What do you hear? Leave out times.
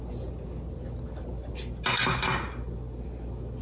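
Metal spoon clinking against a glass baking dish while ground beef filling is scooped out: about nine short, sharp clinks at irregular intervals, some in quick pairs.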